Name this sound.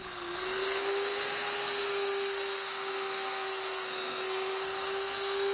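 router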